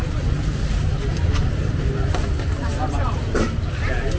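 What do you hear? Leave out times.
Busy market crowd ambience: many people talking over one another, over a steady low rumble, with a few light clicks.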